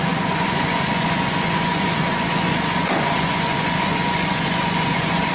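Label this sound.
car engine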